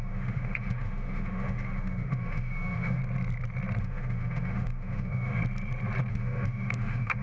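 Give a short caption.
Steady, muffled rolling rumble of a Scott 50 dualie mountain bike ridden at speed: tyre noise on the path mixed with wind on the bike-mounted action camera.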